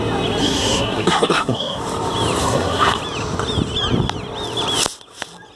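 Birds chirping in many short, repeated arched calls over a steady outdoor background din, with a few sharp clicks. About four and a half seconds in, the background noise cuts off suddenly after a loud click.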